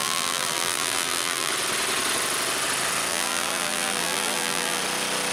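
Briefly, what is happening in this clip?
Antique Briggs & Stratton small engine: a few knocks.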